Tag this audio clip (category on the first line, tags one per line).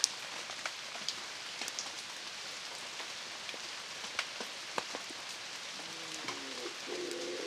Soundscapes > Nature
bird
birds
field-recording
nature
pigeon
rain
weather
wood-pigeon
woodpigeon
Zoom-F3